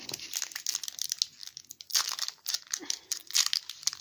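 Foil Pokémon card booster pack crinkling in the hands as it is pulled at and torn open, with bursts of crinkling that come thickest in the second half.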